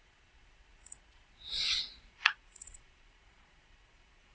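Computer mouse clicking: a few single clicks and quick double-clicks, with a short hiss about one and a half seconds in and a sharper tick just after it.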